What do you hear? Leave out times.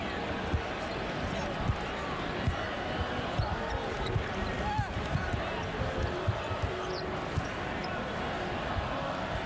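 Steady crowd noise in a packed basketball arena, with a ball dribbling on the hardwood court and a few brief high squeaks from players' shoes.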